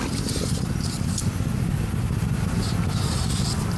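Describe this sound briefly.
Falcon 9 first stage's nine Merlin engines heard from the ground during ascent: a low, steady rumble with a fine crackle.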